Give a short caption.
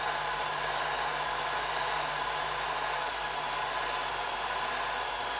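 Cine film projector running steadily, its motor and film-advance mechanism making an even mechanical whirr with a faint steady hum.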